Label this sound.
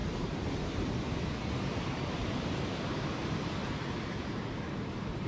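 ocean waves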